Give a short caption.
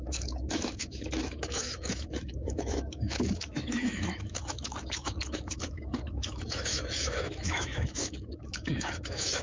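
Close-miked eating of panipuri: the puri shells crunch and are chewed wetly, in dense irregular crackles throughout.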